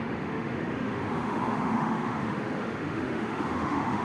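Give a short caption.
Road traffic on a city street.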